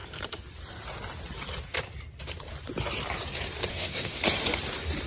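Leaves rustling and stems snapping as a hand pulls a cluster of wild fruit off a shrub, with a few sharp snaps and a denser rustle in the second half.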